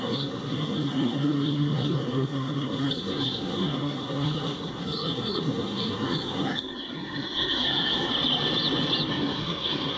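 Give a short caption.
Norfolk Southern coal train's cars rolling past with a steady rumble, while birds chirp over it again and again.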